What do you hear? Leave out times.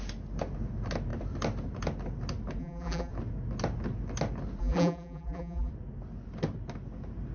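Irregular sharp plastic clicks and knocks as a Honda PCX 125 scooter's plastic body panels are pressed and snapped together by hand.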